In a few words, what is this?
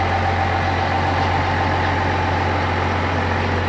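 truck engine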